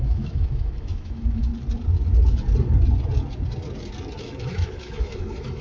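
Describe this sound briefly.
Low, uneven rumble of a car's engine and road noise, heard from inside the moving vehicle.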